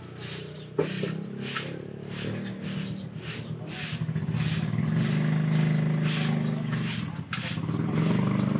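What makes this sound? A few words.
vehicle engine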